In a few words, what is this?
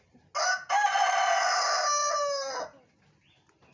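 rooster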